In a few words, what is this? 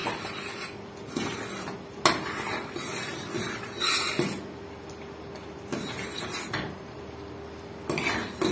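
spoon and pot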